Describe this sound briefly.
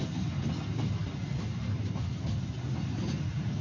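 Loaded flat wagons of a cement freight train rolling past close by: a steady, loud rumble of steel wheels on the rails, with clickety-clack from the wheels over the rail joints.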